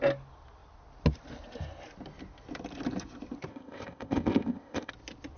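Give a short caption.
Hand tools clicking and clinking against the battery terminal clamps and hold-down in a car's boot as a 12 V AGM battery is disconnected for removal.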